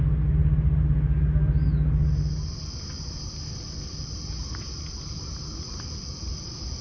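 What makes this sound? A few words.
insects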